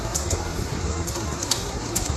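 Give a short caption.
Wood fire in a fireplace crackling: irregular small ticks and snaps of burning logs.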